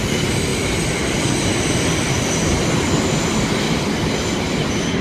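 New York City subway car running through a tunnel, heard from inside the car: a steady rumble and rattle with a faint, steady high whine above it.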